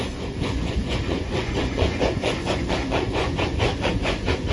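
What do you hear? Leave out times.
Two steam locomotives, 3642 and 3526, double-heading a passenger train up a steep grade: a steady, rapid beat of exhaust chuffs under heavy load, with steam hiss and the carriage wheels clattering over the rails.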